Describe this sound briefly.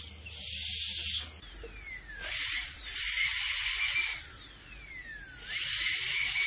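High-speed dental air-turbine handpiece cutting on front teeth, running in repeated bursts with a high whine over a steady hiss. The pitch slides up as each burst starts and falls away as the turbine winds down between them.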